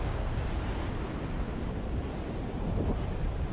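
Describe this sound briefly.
Ocean surf washing onto the beach.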